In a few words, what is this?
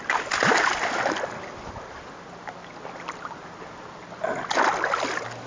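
water splash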